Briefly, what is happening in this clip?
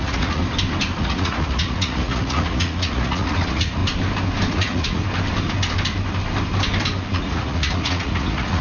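Belt-driven stone flour mill (atta chakki) running and grinding grain: a steady low drone with a constant fine clatter.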